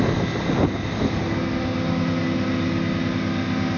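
Aircraft turbine engine noise: a steady rush with a high whine, joined about a second in by a steady lower hum of several tones.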